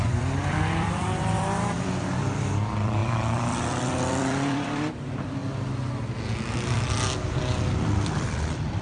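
A pack of small stock cars racing on a dirt oval, several engines running together. Their pitch climbs steadily for a few seconds as they accelerate, drops off briefly about halfway through, then picks up again.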